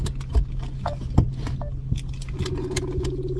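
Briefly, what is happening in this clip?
Smartphone ringing out on an outgoing call.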